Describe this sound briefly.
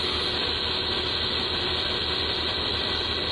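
Steady background hiss with a faint low hum and a thin steady tone, unchanging throughout, with no distinct events.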